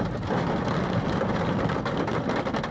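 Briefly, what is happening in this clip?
Steady rain pattering on a car's roof and windshield, heard from inside the car.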